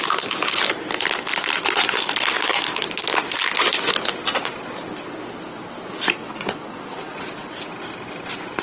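Foil wrapper of a Pokémon trading card booster pack being torn open and crinkled for about five seconds, then a few soft ticks as the cards are handled.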